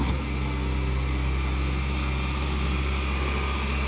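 Engine of a compact wheel loader running steadily at a low, even hum, which drops away suddenly near the end.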